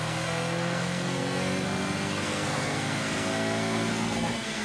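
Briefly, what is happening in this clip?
Honda K20 2.0-litre inline-four, fitted with an aftermarket header and K&N air filter, pulling steadily up through the revs under load on a dyno.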